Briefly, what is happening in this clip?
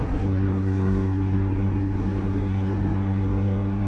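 Motorcycle engine running on the road under a steady rush of wind noise.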